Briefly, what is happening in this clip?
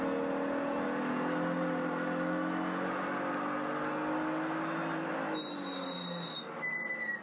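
A 2018 BMW M2's turbocharged inline-six running hard on track, heard from inside the cabin. Its pitch climbs in repeated runs and steps down between them as it changes gear.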